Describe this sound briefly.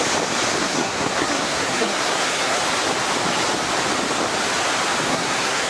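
A large waterfall pouring into a churning plunge pool, a steady rush of falling water that never lets up.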